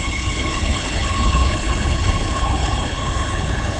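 Oslo metro train pulling out of the station: a steady electric whine in several pitches over the low rumble of the wheels on the track, the whine fading out about three seconds in as the train leaves.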